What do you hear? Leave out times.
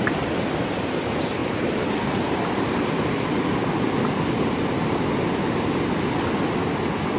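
Fast-flowing river rushing over rocks: a steady, unbroken roar of water.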